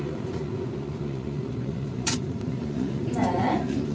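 Steady low rumble of a running machine, starting abruptly, with a single sharp click about two seconds in and faint voices near the end.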